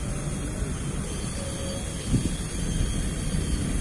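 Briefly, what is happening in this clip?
Outdoor wind buffeting the microphone: a steady low rumble that rises and falls unevenly.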